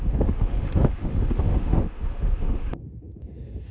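Wind buffeting the microphone, a loud low rumble that surges unevenly. A little before three seconds in it cuts off abruptly to a much quieter low wind rumble.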